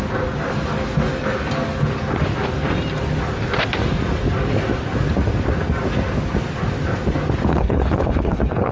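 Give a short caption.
Small open-air park train rolling along its track.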